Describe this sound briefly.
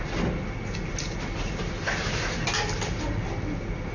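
Plastic toys being handled and set down: a few scattered light clicks and knocks over a low steady background hum.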